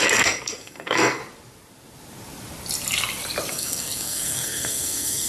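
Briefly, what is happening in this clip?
A metal spoon stirring ice cubes, mint and lime in a tall glass.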